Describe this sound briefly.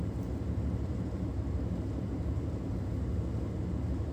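Tugboat diesel engines running steadily: a low rumble with an even hum, heard from inside the wheelhouse.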